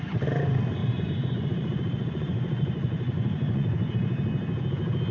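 Many motorcycle and scooter engines running together in a tightly packed, slow-moving group: a steady, low engine rumble.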